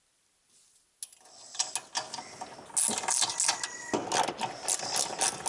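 Ratchet wrench clicking as the nuts holding the diesel pre-filter module are undone: nearly quiet at first, then a quick run of clicks that grows faster and louder about two and a half seconds in.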